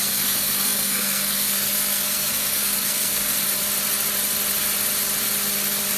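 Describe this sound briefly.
Coil nail production machinery running: a steady, loud mechanical din.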